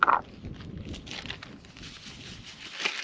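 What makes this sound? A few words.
plastic bag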